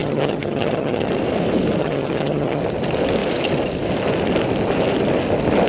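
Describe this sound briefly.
Mountain bike (a Turner RFX) riding a dirt singletrack: steady crunch of knobby tyres on gravelly ground.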